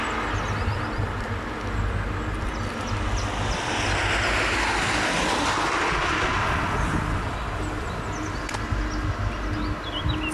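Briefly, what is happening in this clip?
Cars passing on the road one after another, three passes spread over the stretch, the first the loudest, each swelling and fading away.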